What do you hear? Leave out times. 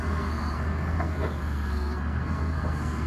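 Six-cylinder diesel engine of a 2005 Hitachi ZX350 demolition excavator running steadily, its pitch stepping a few times, with a wavering hydraulic whine as the boom and bucket work and a few scattered clanks.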